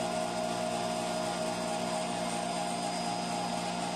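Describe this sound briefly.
BS-180 hammer mill with knife-type blades running: a loud, steady motor whine with several held tones.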